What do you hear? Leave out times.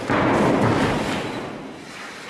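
Two heavy thuds of an aikido partner falling onto gym mats as he is thrown.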